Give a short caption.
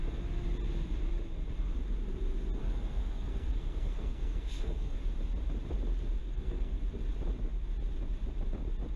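BMW 335i's twin-turbo straight-six engine pulling at track speed, its note rising and falling several times with throttle and gear changes, heard from inside the cabin over heavy low wind and road rumble.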